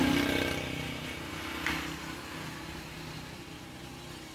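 A motor vehicle engine running, loudest at the start and fading over the first second or so to a steady hum, with a single sharp click about two seconds in.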